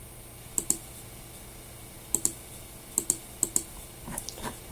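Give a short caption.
Computer input clicks.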